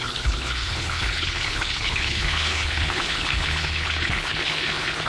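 Marinated rabbit pieces sizzling in hot oil as they are laid by hand into a cast-iron pot, the frying hiss building as more pieces go in.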